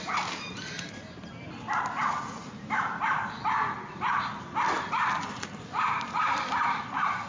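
A dog barking in a quick run of short barks, a few at first and then about two to three a second from about one and a half seconds in.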